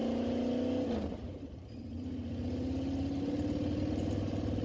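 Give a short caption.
Sand rail's engine running under load as it drives over dunes.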